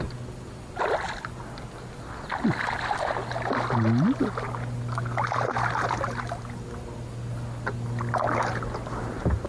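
A hooked bass splashing and thrashing at the water's surface beside a kayak in several irregular bursts, over a steady low hum.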